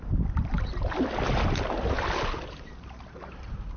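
Hooked brown trout splashing and thrashing at the surface of shallow water close by, a rush of splashing that lasts about two seconds before dying down, over a low wind rumble on the microphone.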